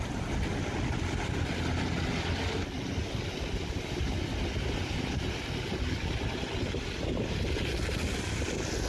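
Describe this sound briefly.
London double-decker buses pulling away and passing close on a wet road: engine and tyre noise with rising and falling drive whines, amid steady street traffic.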